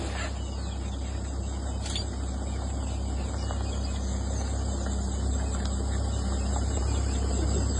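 Vehicle engine idling with a steady low hum, cutting off suddenly near the end.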